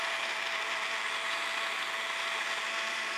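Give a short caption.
Countertop electric blender running steadily, grinding tiger nuts and ginger with a little water into a milky pulp.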